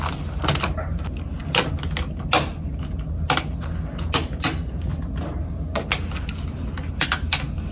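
Keys pressed on a small laptop keyboard: sparse, irregular clicks about once a second, over a steady low hum.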